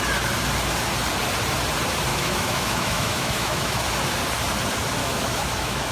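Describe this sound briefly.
Steady, even rushing background noise with no distinct sounds standing out.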